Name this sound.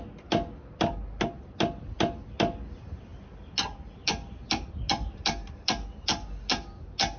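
hammer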